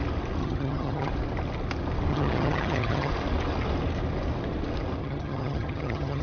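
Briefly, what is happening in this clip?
Steady rumble and wind noise from a bicycle being ridden over herringbone brick paving, with a few small knocks from the bumps.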